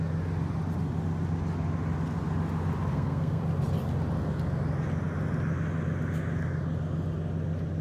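Road traffic noise: a steady low hum of engines, with the hiss of a passing vehicle swelling about four and a half seconds in and fading near seven.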